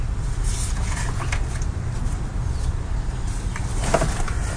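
Light clicks and rustles of wiring being handled and pin terminals with rubber grommets being pushed into a coil-pack harness connector, with a small cluster of clicks about four seconds in, over a steady low rumble.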